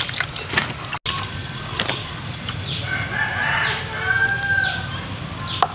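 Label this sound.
water splashing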